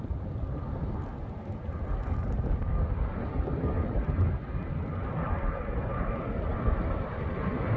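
Jet airliner, a Jetstar Airbus A320 on landing approach with its gear down, passing low with a steady engine roar that grows louder as it comes closer.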